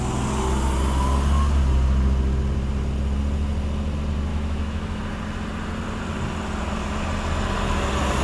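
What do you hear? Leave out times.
Diesel engine of a route bus approaching, growing steadily louder.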